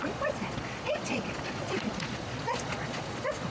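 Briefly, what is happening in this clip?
A puppy making short, scattered growls and yips while tugging on a toy in play.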